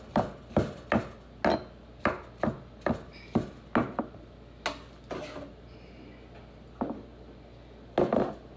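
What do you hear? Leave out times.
Kitchen knife chopping mushrooms on a wooden cutting board.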